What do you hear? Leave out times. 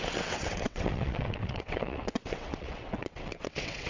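New Year's fireworks and firecrackers going off all over a town: a continuous stream of bangs and crackles.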